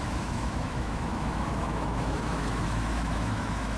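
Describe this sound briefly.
Street traffic on a rain-wet road: a motor vehicle's engine hum and tyre hiss, fading slowly as it moves away.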